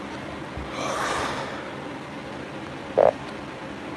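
A man's breath out about a second in, over a steady room hiss, then one short throat sound a little after three seconds.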